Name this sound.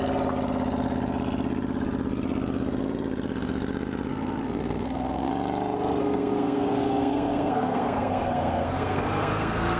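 motorcycle engine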